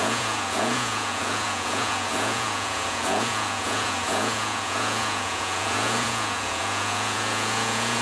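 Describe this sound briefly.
Long-parked Mercedes-Benz petrol engine being started in freezing cold on petrol poured straight into the intake, because it had spark but was not getting fuel.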